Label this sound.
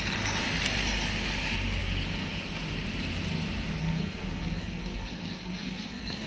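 toy train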